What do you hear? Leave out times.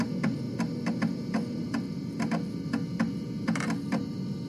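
Floppy disk drive running: a steady motor hum with irregular clicking from the read head stepping, sometimes in quick runs and sometimes as single ticks.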